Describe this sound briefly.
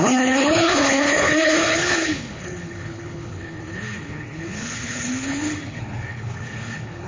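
HPI Savage 25 nitro RC monster truck's small two-stroke glow engine revving up and down over and over as it is driven, its pitch climbing and falling with each burst of throttle. It runs loud for long stretches.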